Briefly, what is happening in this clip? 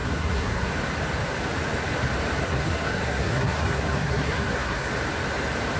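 Steady rain falling on trees and garden foliage.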